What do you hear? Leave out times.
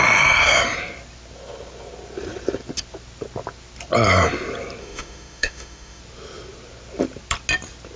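A person eating stingray soup: chewing and slurping the broth from the bowl, with several loud gasping exhales.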